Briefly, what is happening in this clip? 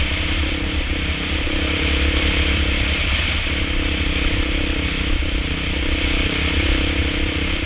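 Dirt bike engine running steadily while the bike is ridden along a rough trail.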